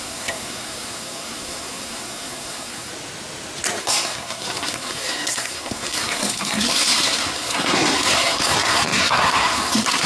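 A Mathews Triax compound bow shot about three seconds in: a sharp crack at the release, then the arrow striking a third of a second later. Then a deer crashing away through dry leaves and brush, growing louder.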